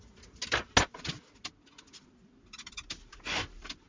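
Light clicks and knocks of small hard objects being handled: a few sharp ones about a second in, then a quick run of ticks with a short scrape about three seconds in.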